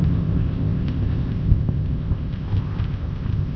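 Wind blowing across the microphone on the open upper deck of a moving riverboat, over the steady low drone of the boat's engine.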